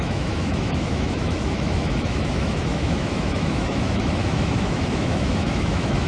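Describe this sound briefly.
Steady rush of floodwater pouring through the raised spillway gates of a reservoir dam.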